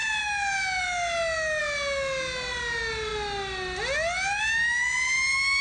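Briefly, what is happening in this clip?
Warning siren sounding ahead of the power plant implosion.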